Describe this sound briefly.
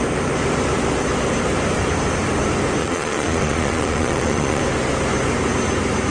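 Wärtsilä 6L20 six-cylinder medium-speed diesel auxiliary engine (generator set) running steadily at about 900 rpm, a loud, unbroken engine-room din.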